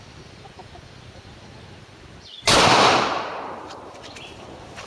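A single .40 S&W pistol shot firing a full metal jacket practice round, about two and a half seconds in, very loud, with an echo trailing off over about a second and a half.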